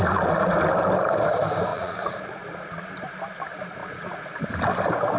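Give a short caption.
Scuba diver breathing through a regulator underwater.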